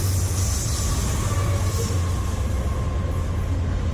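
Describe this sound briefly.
Norfolk Southern freight train passing close by.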